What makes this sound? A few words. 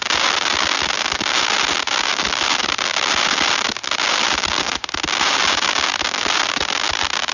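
firework barrage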